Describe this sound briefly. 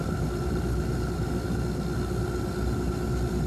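Plumettaz MiniJet fiber-optic cable jetting machine running steadily, blowing cable into a duct with compressed air: a constant mechanical drone and air hiss with a steady high whine.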